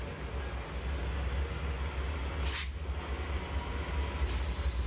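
Amtrak P42DC and F59PHI diesel locomotives pulling a passenger train away, with a steady low engine rumble. A brief hiss comes about halfway through, and another near the end.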